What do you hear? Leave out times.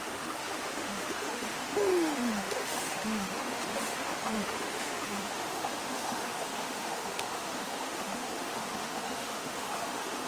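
Steady rushing noise like flowing stream water.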